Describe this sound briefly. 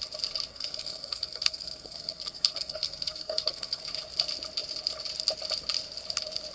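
Underwater ambience: a dense crackle of tiny clicks over a steady hum.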